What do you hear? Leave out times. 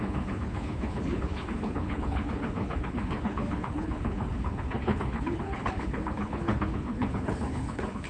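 Escalator running steadily, a constant low hum with a fast rattle of small clicks from the moving steps, as it carries a rider up to the top landing.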